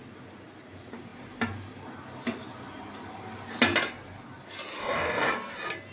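A steel lid on a cooking pot knocking against the rim a few times, then scraping as it is slid off, over a steady hiss from the covered pot cooking.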